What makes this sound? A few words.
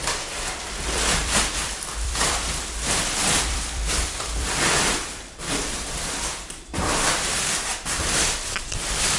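plastic packaging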